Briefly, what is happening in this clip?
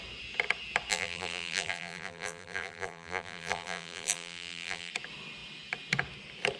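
Phillips screwdriver undoing the small screws inside a plastic CCTV bullet camera housing: many light, irregular clicks and ticks as the tip seats and turns in the screw heads.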